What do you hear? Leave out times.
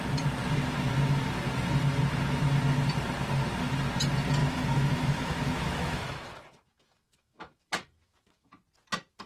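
Wood-Mizer LX55 portable bandsaw mill running, its engine under load with the band blade cutting through a rotten pine log.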